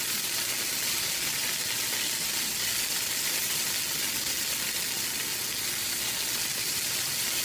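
Gnocchi frying in hot butter with sage leaves in a nonstick pan: a steady sizzle as the pieces brown.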